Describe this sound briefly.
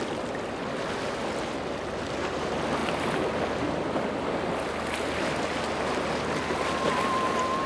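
Speedboats running fast through rough water: a steady rush of hull spray and waves mixed with outboard engine noise.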